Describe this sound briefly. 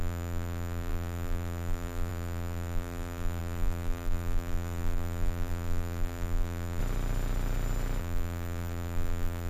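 Hummingbird kit helicopter's engine and main rotor running steadily under climb power during liftoff and departure, heard from inside the cockpit: a steady low drone with a fast, even beat, with a thin high whine over it.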